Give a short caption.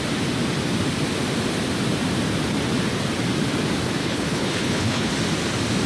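Steady white-noise hiss, even across the range and unchanging in level, with no swells or breaks.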